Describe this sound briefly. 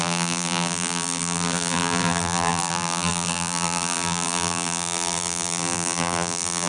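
Several 1/5-scale petrol RC cars' two-stroke engines racing together, with pitches overlapping and rising and falling as they rev and back off.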